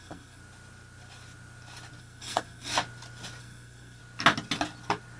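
A couple of short scrapes as a knife shaves away bits of paper-faced foam board, then a quick cluster of light knocks and clatter about four and a half seconds in, as the knife is put down on the wooden workbench.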